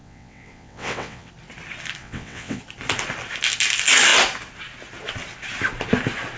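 Handling a new boxing glove: scattered rustling and crinkling, with a loud tearing rip about three and a half seconds in.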